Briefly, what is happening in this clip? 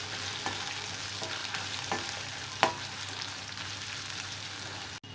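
Freshly added chopped onions and green chillies sizzling in hot oil in a kadai, stirred with a spatula that scrapes and knocks against the pan a few times.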